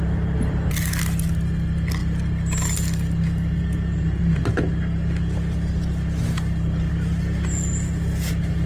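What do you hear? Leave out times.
Steady low hum of a running generator, holding one pitch throughout, with a few light metallic clinks and clicks over it.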